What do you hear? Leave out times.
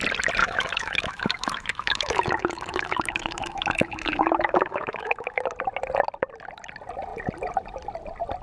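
Lake water sloshing and gurgling around a GoPro in its waterproof housing as it is held under the surface beside a rowboat, with many irregular knocks and splashes.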